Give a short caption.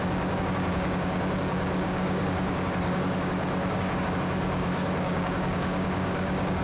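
Flexify drone's electric motors and propellers droning steadily while the drone hovers, heard from the camera on the drone itself.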